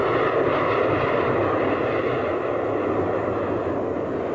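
Jet engine noise from a low-flying jet trainer passing close by, a loud steady rush with a high whine on top that eases slightly near the end.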